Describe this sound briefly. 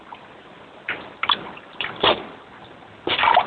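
A terrier pawing and dunking its muzzle in a plastic water bowl: irregular, fairly quiet splashes, drips and sloshes of water.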